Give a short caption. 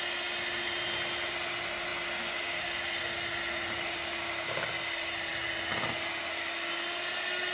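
Electric hand mixer running steadily, its beaters whisking cake batter in a bowl, with a few short sharp knocks along the way.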